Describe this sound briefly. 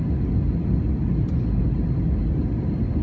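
Jet airliner cabin noise on approach: a steady low rumble of the engines and rushing air heard from a window seat, with a faint steady high whine and a few faint ticks.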